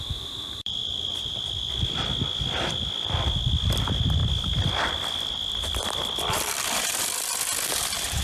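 Field insects keeping up a steady high-pitched drone. Near the end, rustling footsteps through leafy crop plants rise over it for about two seconds.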